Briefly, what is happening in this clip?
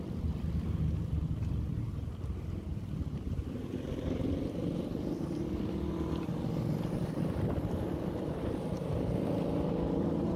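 Steady wind and road rumble while riding a bicycle along a street.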